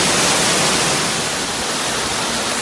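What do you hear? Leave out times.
Steady rushing of a mountain stream tumbling over small waterfalls, an even hiss with no breaks.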